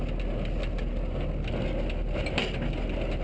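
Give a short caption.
Wind buffeting the microphone of a camera mounted on a sailboat: a loud, steady rumble and rush with no let-up.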